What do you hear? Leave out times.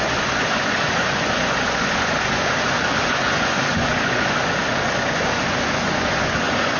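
Land Rover Discovery engine running steadily as the vehicle crawls through a creek, with a constant rush of water around the wheels.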